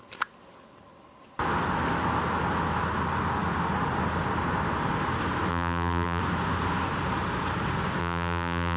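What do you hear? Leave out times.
A few light clicks in a quiet room.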